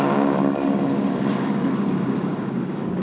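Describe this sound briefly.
A formation of North American T-6 Texans taking off, their nine-cylinder Pratt & Whitney R-1340 radial engines at full power.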